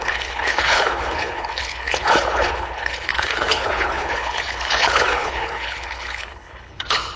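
Dried corn kernels and water being stirred with a spatula in a pot, swishing in uneven strokes about once a second, as slaked lime is mixed into the soaking water to nixtamalize the corn. The stirring stops near the end, followed by a single click.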